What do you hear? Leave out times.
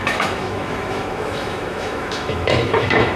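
Several clinks of utensils and a glass lid against a metal cooking pot.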